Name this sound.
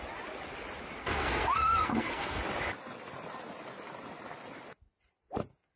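stream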